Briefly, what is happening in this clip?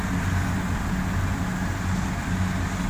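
Kubota DC-70 rice combine harvester running steadily while it cuts rice, a constant low engine hum.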